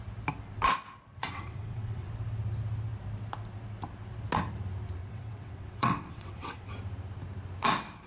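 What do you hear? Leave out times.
Large cleaver chopping through a raw pork tail into a round wooden chopping board.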